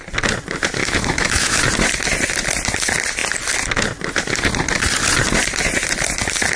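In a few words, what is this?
paper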